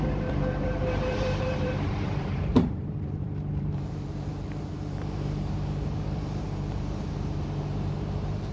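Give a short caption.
MTR Kwun Tong Line Q-Train at a platform.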